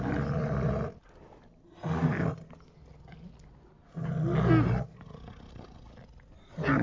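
A large animal calling four times, roughly every two seconds, each loud call lasting about half a second to a second.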